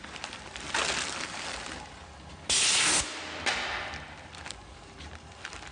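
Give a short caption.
Ishida DACS checkweigher at work.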